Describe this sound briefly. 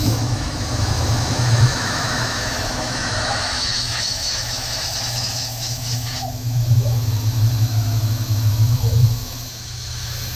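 PM30-MV milling machine cutting aluminium with an endmill: a steady spindle-motor hum under a constant hiss from the coolant nozzle.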